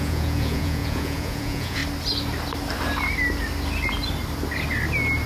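Birds chirping, with a few short calls and a falling whistle in the second half, over a faint steady low hum; one sharp click about two and a half seconds in.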